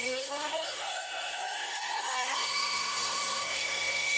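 NTM PropDrive 3536 1800 kV brushless motor spinning a TGS 5x5 propeller on a thrust test stand: a rising whine as it spools up over about three seconds, then a steady high whine held at full throttle.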